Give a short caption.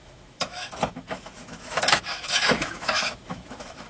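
A thin metal tool scraping and clicking against the sheet metal inside a car's B-pillar cavity while a small captured nut is worked into place, with a cloth rag rubbing.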